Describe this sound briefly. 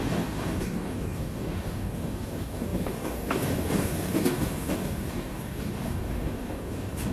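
Freight train boxcars and covered hoppers rolling past close by: a steady rumble of steel wheels on rail, with clickety-clack and scattered knocks as the wheels cross rail joints.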